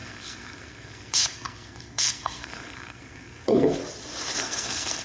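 Two short hissing sprays from a pump spray bottle, about a second apart, then a sudden thump and the soft rustle of a paper napkin being handled.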